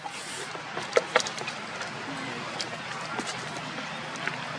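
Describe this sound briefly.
Empty plastic water bottle crinkling as a young macaque handles and bites it: scattered sharp crackles and clicks over a steady outdoor hiss.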